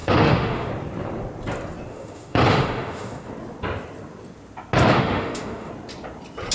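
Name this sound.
fireworks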